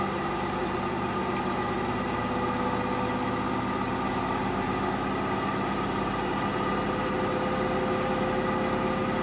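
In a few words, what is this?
washing machine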